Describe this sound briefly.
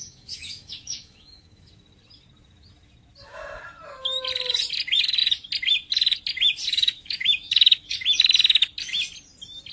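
Female ashy tailorbird (prenjak kepala merah) calling.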